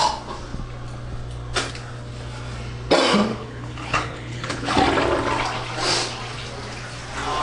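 Toilet flushing in a small bathroom, among several short sharp noises, over a steady low hum.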